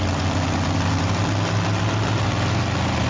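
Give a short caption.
Engines of two big lifted mud trucks idling steadily with a deep rumble while hitched together, waiting to pull.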